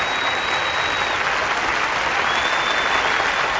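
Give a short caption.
A large concert audience applauding steadily, with a few long, high whistles rising above the clapping.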